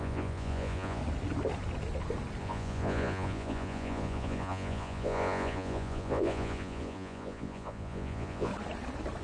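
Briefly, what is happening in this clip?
Small inflatable boat sitting on the water: a steady low wash of water and boat noise, with scattered light knocks and clicks from handling aboard.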